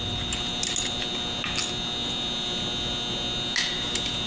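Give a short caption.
Scattered light metallic clicks and clinks of a screwdriver, loose valve guides and valves being worked and set down on a cast-iron Model A Ford engine block, over a steady electrical hum.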